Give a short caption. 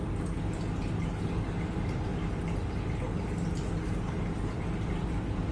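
Aquarium water trickling and dripping steadily, with a low hum underneath from the tank's running filter and aeration.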